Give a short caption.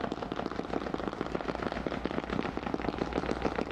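Firework cake shooting glittering, crackling comets: a dense, continuous crackle of many tiny rapid pops from the burning comet tails.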